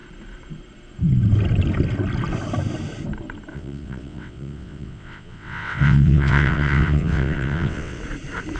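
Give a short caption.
Scuba diver's regulator breathing underwater.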